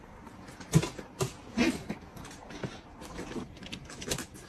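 Close-up eating sounds: a person pulling grilled lamb off a metal skewer and biting and chewing it, heard as a few short, sharp smacks and clicks.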